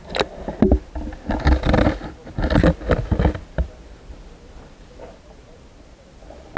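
Knocks, scraping and water sloshing around an SJ4000 action camera in its waterproof case as it is pushed underwater through reed stems, busiest in the first half, with a sharp double knock near the end.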